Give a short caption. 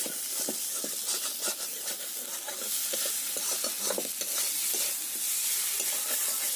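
Fish pieces in spice paste sizzling in hot oil in an iron kadai, with a steady hiss throughout. A spatula stirs and scrapes the pan, giving frequent short clicks and scrapes over the sizzle.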